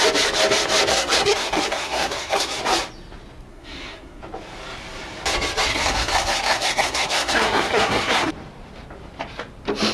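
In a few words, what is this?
wood rubbing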